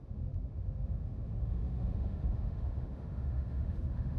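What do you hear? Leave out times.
Car running along the road, heard from inside the cabin.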